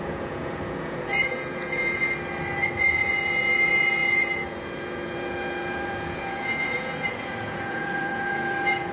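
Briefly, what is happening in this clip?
Home-built CNC router engraving hardboard: the spindle and Nema34 servo motors whine in several steady tones over the steady running of a dust collector, the tones stepping slightly in pitch as the axes move, with a few short louder moments.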